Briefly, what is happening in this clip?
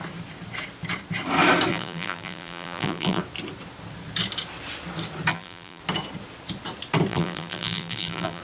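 Steel hex nuts being run onto threaded studs on a cast-iron cylinder head and tightened with a small ratchet wrench: irregular metal clicks and short bursts of ratchet clicking.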